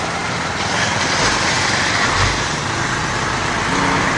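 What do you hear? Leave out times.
Steady road traffic noise.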